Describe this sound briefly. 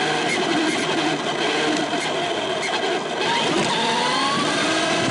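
Traxxas radio-controlled truck's motor and drivetrain whining.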